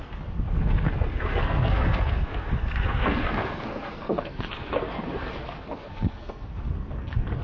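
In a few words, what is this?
paddle strokes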